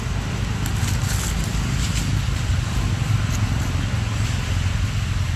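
Steady low rumble under a light hiss, with a few faint crackles and scrapes.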